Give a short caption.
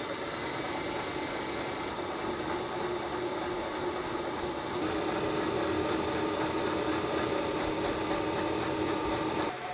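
Milling machine cutting a block of magnetic, stainless-like steel.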